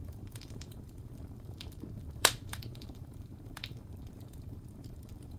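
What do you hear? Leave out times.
Fire burning in a fireplace.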